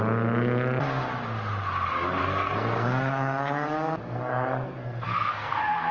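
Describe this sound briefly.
Rally cars driven hard one after another around a tight tarmac course: engines revving up and down as they accelerate and brake, with tyres squealing through the turns. The sound changes abruptly several times as one car gives way to the next.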